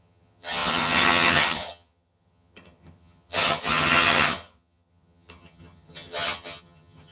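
Handheld Ozito power drill run in two bursts of about a second each, working into the plywood bearing flange clamped on the bandsaw wheel, followed by a few fainter knocks and a short smaller burst near the end.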